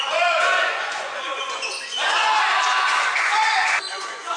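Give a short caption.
Live court sound of a pickup basketball game: a basketball bouncing on a hardwood floor and players' shoes hitting the floor, with players calling out, all echoing in a large gym. The sound comes in many short knocks.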